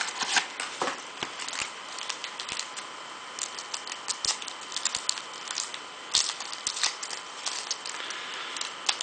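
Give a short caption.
Foil and clear plastic wrapping of a trading-card pack crinkling and being torn open by hand, a steady run of irregular sharp crackles and clicks.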